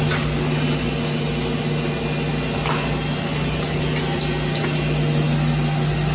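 Steady low machinery hum with a constant low drone, and a few faint clicks and knocks on top.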